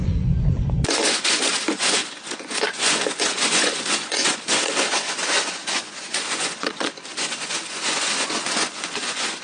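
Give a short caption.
Packaging being handled close up.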